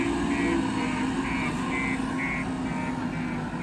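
JCB backhoe loader's diesel engine running steadily, with its reversing alarm beeping about twice a second.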